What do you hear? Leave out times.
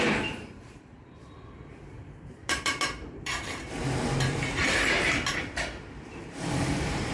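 Bricklaying: a trowel scraping and scooping mortar, and bricks set down and tapped into place, in separate bursts of clatter and scrape.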